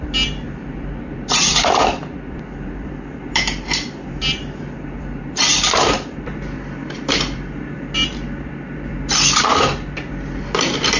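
Micro servo swinging a 3D-printed plastic arm up three times, about four seconds apart. Each time a small object tumbles with a clatter into the robot's hollow plastic body. Between these come lighter clicks of objects set down in the plastic scoop.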